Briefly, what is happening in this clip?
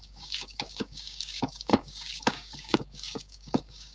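Hands kneading and pressing raw minced-beef meatball mixture in a stainless steel bowl.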